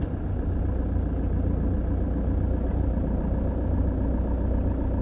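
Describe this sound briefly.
Car engine running at low speed with tyre and road noise, heard from inside the cabin as the car drives off slowly.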